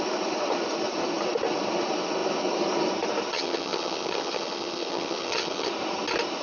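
Portable gas-canister camp stove burning with a steady hiss, with a handful of sharp metal clinks as a metal kettle is handled and set down on the burner, the loudest about five seconds in.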